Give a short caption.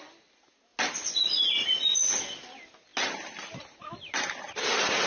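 Small birds chirping in quick clusters of short high calls that fall in pitch, heard several times. Under them, stretches of rustling, scraping noise with scattered clicks start and stop abruptly.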